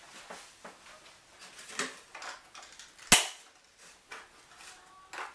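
Handling noise from hands working inside a cardboard box to free a zip-tied RC buggy: light rustles and small knocks, with one sharp snap about three seconds in.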